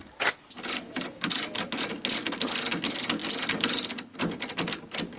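Ratchet spanner clicking in quick runs as it tightens a bolt on the go-kart's steering joint, with a short pause a little past the middle.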